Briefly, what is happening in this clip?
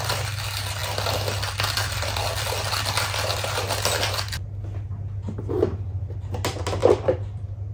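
Hand-crank coffee grinder grinding beans.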